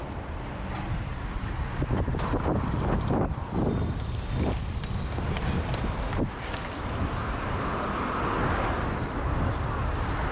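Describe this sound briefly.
City street traffic heard from a moving bicycle, with wind buffeting the microphone.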